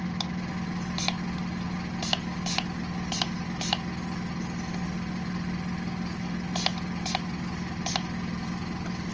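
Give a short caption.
Hand spray bottle spritzing: a string of about nine short, hissing sprays in small groups, over a steady low hum.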